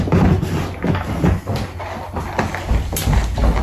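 Footsteps and knocks of a person walking back into a room, starting with one sharp knock, followed by irregular softer steps and shuffles, and a low rumble building near the end.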